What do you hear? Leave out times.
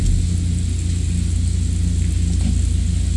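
Steady low hum from the recording setup, with no speech and a few faint ticks.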